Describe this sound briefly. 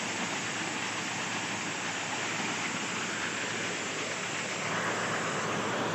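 Railway ballast regulating machine at work.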